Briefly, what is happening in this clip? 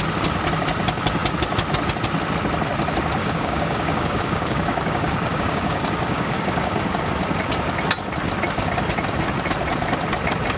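Vintage single-cylinder stationary engines running, their exhausts making a fast, even popping beat.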